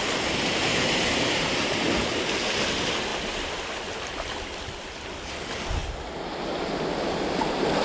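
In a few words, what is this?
waves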